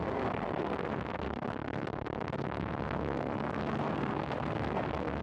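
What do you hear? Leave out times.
Fokker Dr.I triplane in flight: its engine runs steadily under heavy wind rush in the open cockpit, heard on an onboard camera microphone.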